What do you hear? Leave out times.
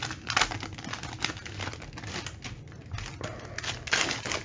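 Foil trading-card pack wrappers crinkling and tearing as packs are ripped open, in repeated bursts with short pauses.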